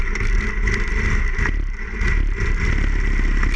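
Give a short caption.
Harley-Davidson Ironhead Sportster XL1000's air-cooled V-twin engine running close to the microphone as the bike pulls away and rides along the road.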